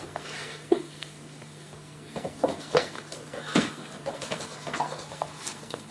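Two Oriental Shorthair kittens scuffling at play: an irregular patter of small paws, rustling and light knocks, with a few sharper knocks about one, three and four seconds in.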